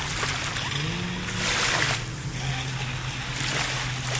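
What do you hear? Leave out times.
WLtoys WL913 brushless RC boat running on the water, its motor hum shifting in pitch with the throttle over the wash of small waves.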